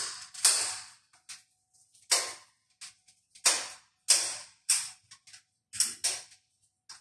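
Metal walker's height-adjustable legs being reset to uneven lengths: a string of sharp metallic clicks and knocks, roughly one every half second to second, each dying away quickly.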